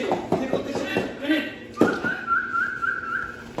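A steady whistle, wavering slightly, held for nearly two seconds, starting right after a sharp knock about halfway through. Short voice-like sounds come before it.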